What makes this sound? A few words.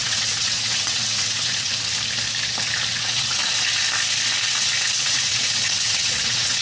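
frying food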